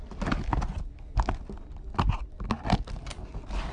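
Cardboard shipping box being handled and opened on a workbench: irregular rustling and crinkling of cardboard and wrapping, with a few short knocks as it is moved about.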